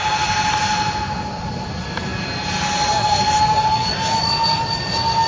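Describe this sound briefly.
Twin electric ducted fans of a Freewing Su-35S radio-controlled model jet whining at high throttle.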